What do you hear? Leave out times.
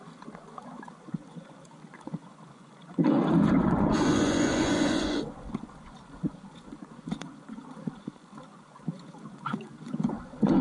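Scuba diver breathing underwater through a regulator.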